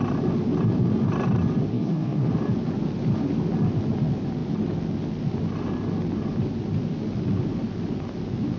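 Low, steady rumble of a moving train carriage, easing off slightly toward the end.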